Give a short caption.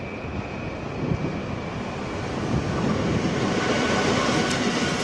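NS electric multiple-unit passenger train moving off along the platform, its wheels squealing in high steady tones and its motors giving a faint whine that slowly rises in pitch as it gathers speed.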